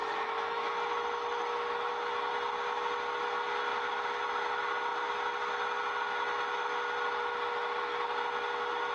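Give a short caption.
Trim router spindle on an MPCNC Primo CNC machine running steadily with a high whine while its 1/8-inch single-flute end mill cuts through plywood.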